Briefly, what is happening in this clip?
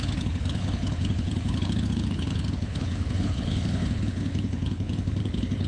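Harley-Davidson Road King's Milwaukee-Eight 107 V-twin engine running under way at low speed, its deep exhaust note rising and falling in pitch several times as the throttle is opened and closed.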